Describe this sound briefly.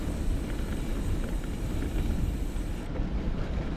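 Wind rumbling over the microphone and tyres rolling on a dirt trail as a mountain bike is ridden.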